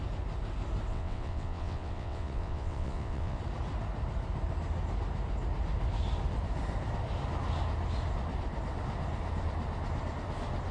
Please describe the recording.
interior train underground subway metro overground several stations
interior, overground, field-recording, underground, subway, light-rail, arrives